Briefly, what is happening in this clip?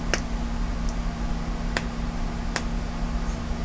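A handful of sharp, irregularly spaced clicks and snaps as fingers work at a bundle of green-wrapped 18650 lithium-ion cells taken out of a laptop battery pack, over a steady low hum.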